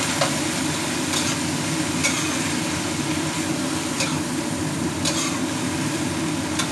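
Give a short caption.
Rice vermicelli and bean sprouts sizzling as they are stir-fried in a wok.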